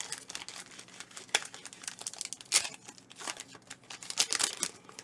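Foil wrapper of a Pokémon TCG booster pack crinkling and tearing as it is opened by hand, in irregular crackles with a few sharper snaps, the loudest just under three seconds in.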